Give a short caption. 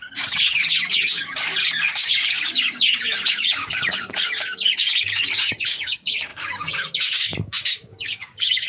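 Budgerigars chattering.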